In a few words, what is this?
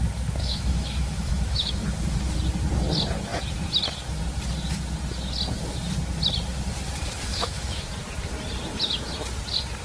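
bird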